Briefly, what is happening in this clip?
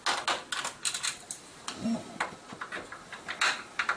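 Irregular clicks, taps and light metallic clinks of a screwdriver and small screws being worked out of the metal backlight chassis of an LCD panel.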